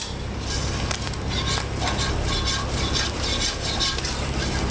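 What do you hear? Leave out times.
Eggs sizzling as they fry on a flat-top griddle.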